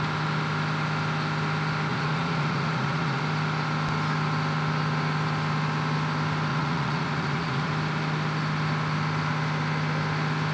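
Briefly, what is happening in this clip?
Engine of a wooden river boat running steadily at a constant pitch, with no change in speed.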